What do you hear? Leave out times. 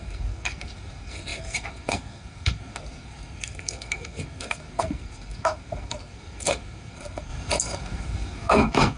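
Slime being squeezed and mixed by hand, giving scattered sticky clicks and pops.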